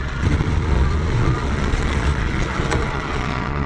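Off-road vehicle's engine running steadily, its low hum briefly louder from about half a second in.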